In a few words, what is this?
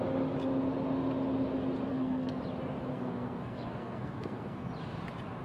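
engine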